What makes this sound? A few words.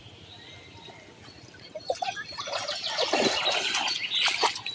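water splashing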